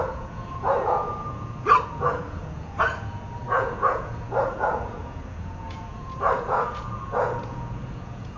The hostess is looking for a dog, Dogs barking, Traffic Sound, Aircraft flying through, Binaural recordings, Zoom H4n+ Soundman OKM II
Zhongshan District, Taipei City, Taiwan, 17 February 2014